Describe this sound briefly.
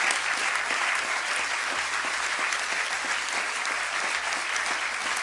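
A large audience applauding.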